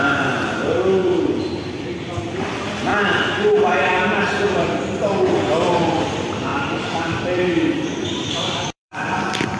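Indistinct voices of people at a swimming pool, talking and calling. The sound cuts out completely for a moment about eight and a half seconds in.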